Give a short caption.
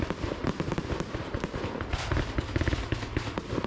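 Fireworks display: a continuous rapid barrage of bangs and pops from bursting shells and launches.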